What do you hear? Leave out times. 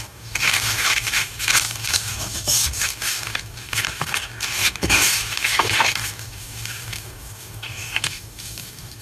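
Sheets of paper rustling and crinkling as loose collage papers are handled, moved and laid down, with small taps and scrapes on the table.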